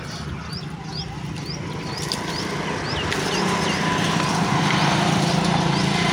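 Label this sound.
vehicle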